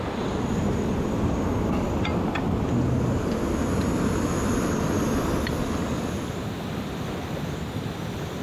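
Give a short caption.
A shallow, rocky river flowing and rushing as a steady wash of water noise.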